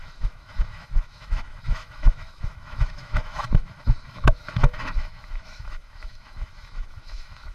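Running footfalls on a loose gravel trail: an even rhythm of thuds, about two and a half a second, with gravel crunching. Two sharp clicks come about four seconds in.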